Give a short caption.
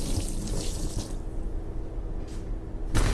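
Water poured from a drinking glass, splashing onto a parrot's feathers and the towel beneath.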